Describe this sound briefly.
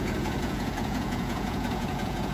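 UD Nissan V8 diesel truck engine idling steadily, with an even, regular beat.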